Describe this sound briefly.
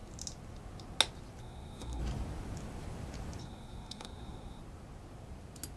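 Plastic LEGO pieces handled and snapped together: scattered sharp clicks with a few short rattling clatters, at irregular intervals.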